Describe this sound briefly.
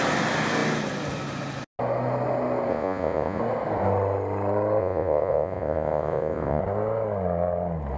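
Off-road 4x4 engines working hard in deep mud. First a Nissan Patrol's engine revs rising steadily.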